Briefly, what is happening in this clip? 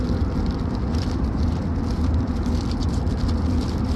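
Plastic wrappers crinkling and rustling as hands rummage through a hygiene-kit pouch, over the steady low rumble of an Airbus A380's cabin in flight.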